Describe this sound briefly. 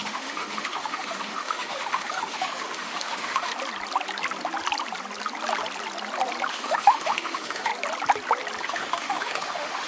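Steady trickling, babbling water with many small splashes, thin and without any deep rumble.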